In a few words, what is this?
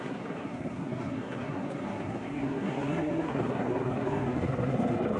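motorboat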